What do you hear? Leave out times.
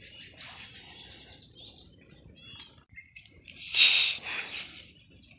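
Small birds chirping now and then over a steady high-pitched whine.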